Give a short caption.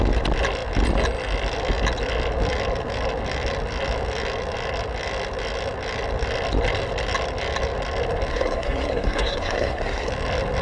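Fixed-gear bicycle riding along pavement, with a steady rolling hum from the tyres and drivetrain.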